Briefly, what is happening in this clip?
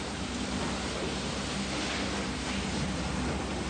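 Water running and bubbling in a live seafood tank, a steady rushing noise, with a steady low hum underneath.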